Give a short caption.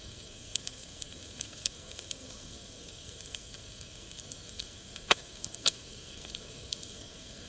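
Bacon frying in a small pan, nearly crisp: a steady high sizzling hiss with frequent short crackling pops, a few of them sharper and louder.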